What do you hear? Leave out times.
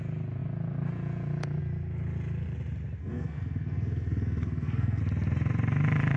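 Kawasaki KFX400 four-stroke quad and big-bore Yamaha YZ125 two-stroke dirt bike engines running on a dirt flat track.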